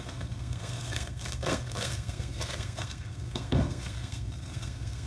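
Plastic cling wrap being cut and torn off a foam meat tray and crumpled by hands in plastic food-prep gloves, with light crinkling and one sharp snap about three and a half seconds in.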